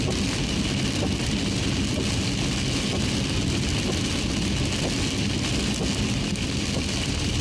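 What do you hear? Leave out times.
Heavy rain beating on a car's roof and windshield, heard from inside the cabin as a steady wash of noise, with the tyres running through standing water on a flooded road and the engine underneath.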